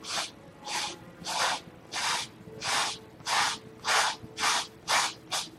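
Paintbrush scrubbing on canvas: about a dozen short scratchy strokes, roughly two a second and quickening near the end, over a faint steady hum.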